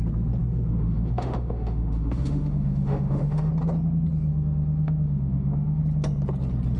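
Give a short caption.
Land Rover Discovery engine running at low speed as it crawls over a rocky dirt trail, its pitch rising and falling with the throttle.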